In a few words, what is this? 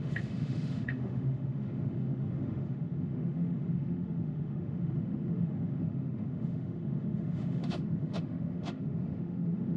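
car interior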